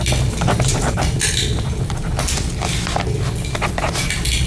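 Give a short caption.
A steady low hum with a few faint high chirps.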